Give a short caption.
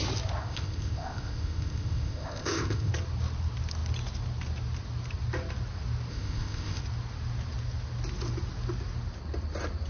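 Metal tongs clicking and clinking as embers are put into the firebox of a stainless tea samovar, a handful of scattered clicks over a steady low hum.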